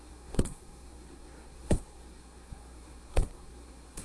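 Three strikes on a homemade striking pad cut from a recycled bar-stool cushion, each a single thud, about a second and a half apart.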